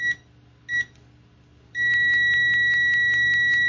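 UYIGAO UA8888 multimeter's continuity beeper: two short beeps, then from about two seconds in a steady high-pitched beep that sounds continuously because the test leads are shorted. It registers 72.4 dBA on a sound level meter.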